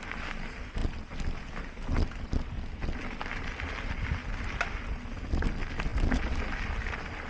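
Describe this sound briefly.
Mountain bike riding over forest singletrack, heard from a camera mounted on the rider or bike: tyres rolling on dirt and dry leaves, with frequent short knocks and rattles over bumps and a low rumble of wind on the microphone.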